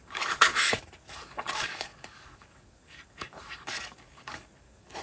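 Sheets of a pad of printed craft paper being handled and flipped: several short paper rustles, the loudest within the first second, then fainter ones.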